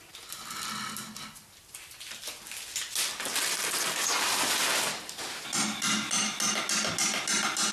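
Plastic wrapping rustling as it is pulled off a large green elm bowl blank. About five and a half seconds in, the blank spins on the lathe and a bowl gouge starts roughing it, with sharp knocks about three or four a second as the tool strikes the out-of-round live-edge blank once each turn, over a low hum.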